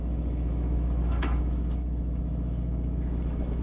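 Steady low drone of the fishing boat's engine running, with a single sharp click about one and a half seconds in.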